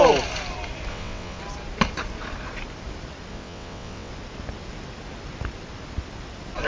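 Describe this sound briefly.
A loud, sharp crash as a downhill mountain bike and its rider slam into the dirt, followed straight away by a person crying out with a falling voice.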